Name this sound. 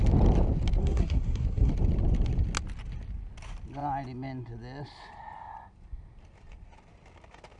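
wind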